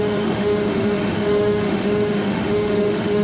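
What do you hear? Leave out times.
Heavy fuel oil purifier, a centrifugal separator, running alongside engine-room machinery: a steady, unbroken hum with a few constant tones.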